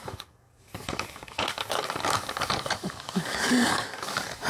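Plastic protective film on a rolled diamond-painting canvas crinkling and crackling in irregular bursts as the canvas is handled and pushed flat. A short hummed vocal sound comes near the end.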